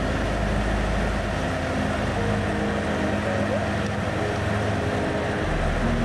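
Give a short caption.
Car engine and tyre noise heard from inside the cabin while driving along at a steady speed, a low hum that shifts in pitch a couple of times.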